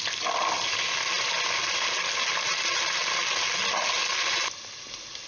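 Soaked chickpeas and macaroni sizzling in hot oil in a pan: a steady frying hiss that drops away abruptly between four and five seconds in.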